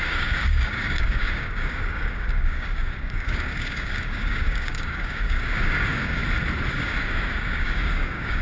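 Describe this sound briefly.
Skis sliding over groomed snow with a steady hiss and scrape, and wind rumbling on the helmet-camera microphone.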